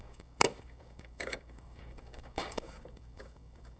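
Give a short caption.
Irregular clicks, knocks and thunks of hands working on the 4th-gen Toyota 4Runner's grille parts.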